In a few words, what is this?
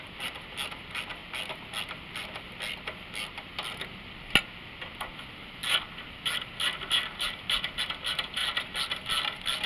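ratchet wrench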